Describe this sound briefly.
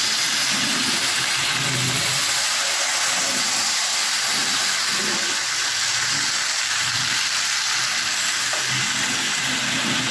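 N scale model trains running on track: a steady, hissing rattle of the small electric motors and the wheels rolling on the rails, with soft irregular low knocks.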